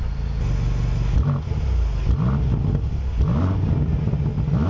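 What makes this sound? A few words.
car engine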